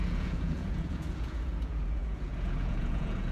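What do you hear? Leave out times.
Scania K230UB city bus heard from its rear seats while driving: the rear-mounted diesel engine and drivetrain running steadily with road noise.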